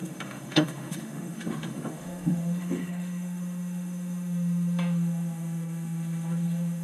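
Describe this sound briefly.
Boat motor running steadily at low speed, a constant hum. Several sharp knocks and clatters on the aluminium boat as a bass is netted and landed.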